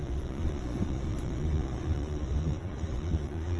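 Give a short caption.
Steady low rumble of heavy machinery with a faint constant hum, as around a log-loading crane.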